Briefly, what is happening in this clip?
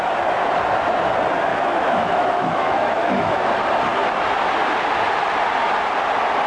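Steady noise of a large stadium crowd, a continuous wash of many voices, heard through a TV broadcast.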